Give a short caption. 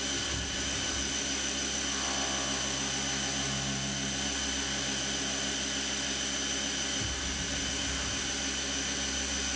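Fadal CNC vertical mill machining an aluminum footpeg under flood coolant: steady spindle whine and coolant spray.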